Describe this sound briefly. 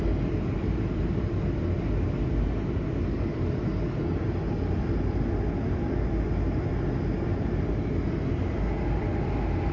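Steady cabin drone of a jet airliner in cruise, heard from a window seat: turbofan engine and rushing airflow, a deep even rumble with a faint steady whine above it.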